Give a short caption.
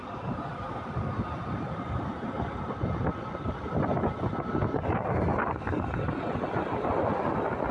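Motorbike engine running while riding, with wind rushing over the microphone and frequent short knocks.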